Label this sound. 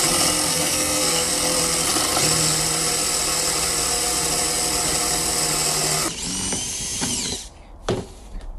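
cordless drill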